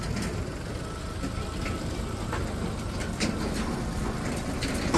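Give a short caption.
Diesel tractor engines running, from a Mahindra Yuvo and a Sonalika tractor each hitched to a trolley.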